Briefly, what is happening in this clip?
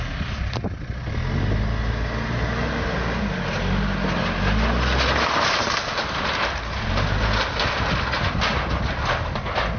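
Case backhoe loader's diesel engine working hard, its pitch rising and falling as the front bucket pushes into an old shed wall, with the crack and splinter of breaking boards and crumpling sheet-metal siding throughout.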